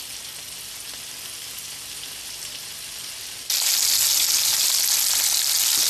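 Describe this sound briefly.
Coated chicken wings sizzling as they deep-fry in a pan of oil.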